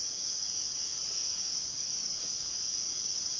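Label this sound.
insects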